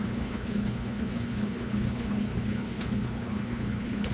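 Steady low hum over a faint background hiss, with two faint ticks near the end.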